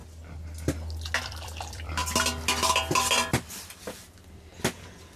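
Metal cooking pots, a steel bowl and a ladle clinking and knocking together, with a short run of ringing clinks in the middle and single sharp knocks scattered around it.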